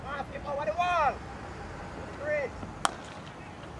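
Shouted calls from players, then about three seconds in a single sharp crack as the hard cricket ball strikes at the batsman's end.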